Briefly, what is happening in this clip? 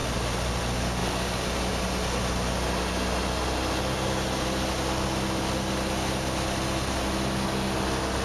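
A Cessna 172's piston engine and propeller heard from inside the cabin in flight: a loud, steady drone.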